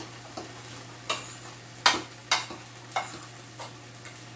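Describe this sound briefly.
A spoon stirring and scraping in a stainless steel saucepan, mixing couscous with pomegranate seeds.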